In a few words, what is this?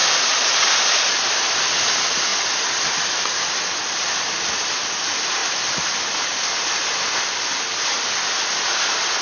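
waterfall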